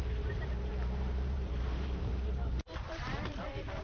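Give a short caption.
Outrigger boat's engine running steadily under way, with wind on the microphone.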